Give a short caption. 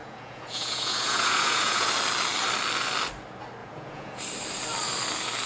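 Aerosol can of whipped cream spraying.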